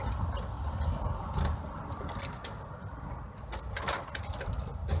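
Keys jangling as a key is worked in a front-door deadbolt lock, with a few sharp clicks from the lock, over a low rumble.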